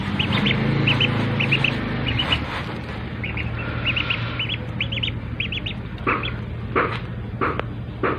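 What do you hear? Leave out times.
Two domestic ducklings peeping in quick runs of short high calls while they eat grain from a bowl.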